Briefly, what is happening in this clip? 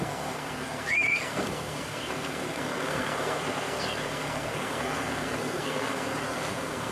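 Gyroplane's engine and pusher propeller droning steadily in flight overhead.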